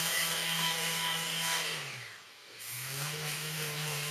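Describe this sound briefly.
Small lightweight electric palm sander with a stick-on disc, sanding the tip of a bow limb.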